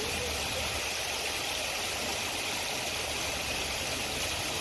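Steady background noise by open water: an even hiss with a low rumble underneath, no distinct events.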